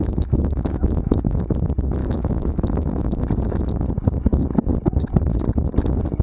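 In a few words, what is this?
wind and rattle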